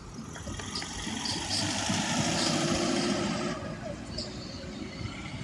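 A bus passing close by, its engine and tyres growing louder from about one and a half seconds in and dropping off suddenly about three and a half seconds in. Voices in the background.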